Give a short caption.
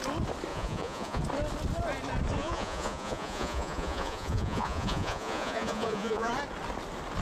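Horse hooves walking downhill on a dirt trail, heard as irregular low thuds, with other riders' voices in the background.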